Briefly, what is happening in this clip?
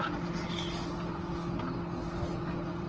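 Coturnix quail chicks hatching.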